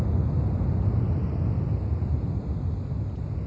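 A low, steady rumbling noise that starts to fade near the end.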